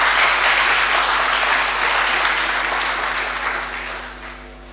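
Audience applauding at the end of a talk, a dense patter of clapping that swells at once and then fades away over about four seconds.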